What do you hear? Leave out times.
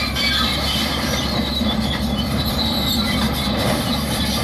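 Shantui crawler bulldozer working, its diesel running steadily under the high metallic squeal and clank of its steel tracks.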